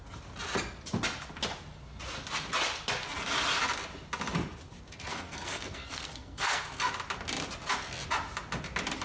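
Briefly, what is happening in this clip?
Plastic front grille of a 2017 Dodge Journey being worked back into place by hand: repeated clicks and knocks as its tabs are pushed into their slots, with a few longer scraping bursts of plastic rubbing on plastic.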